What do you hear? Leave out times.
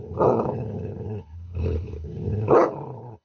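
Rottweiler growling low in several bouts with short breaks between.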